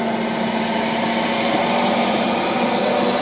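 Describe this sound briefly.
Tanker semi-truck driving through shallow floodwater: its diesel engine runs steadily while its tyres splash through the water.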